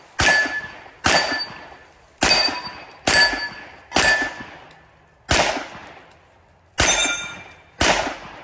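Eight pistol shots, spaced about a second apart, each followed by a short echoing tail. Several are followed by a brief metallic ring as steel plate targets are hit.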